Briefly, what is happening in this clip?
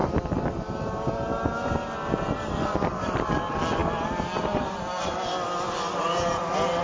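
Several 100cc racing kart engines running hard as the karts circle the dirt oval, their overlapping pitches rising and falling as they pass.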